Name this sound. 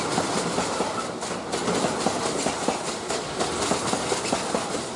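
train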